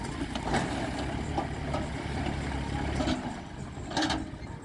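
Tractor engine running steadily while its tipping trailer dumps soil and rocks, with rocks clattering down several times. The engine's low hum drops away about three seconds in, and a longer rattle of tumbling rocks follows about a second later.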